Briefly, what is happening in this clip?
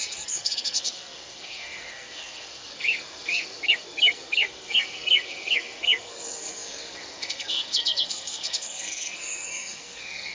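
Songbirds singing.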